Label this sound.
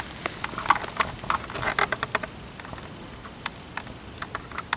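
plastic bag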